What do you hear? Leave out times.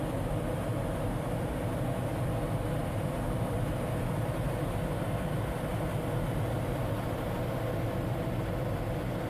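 Steady rush of airflow over a glider's canopy, heard from inside the cockpit.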